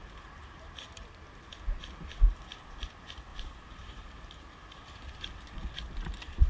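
Movement noise on a body-worn action camera: low thumps from footsteps and gear knocking, the two loudest about two and a half and six and a half seconds in, with faint scattered clicks throughout.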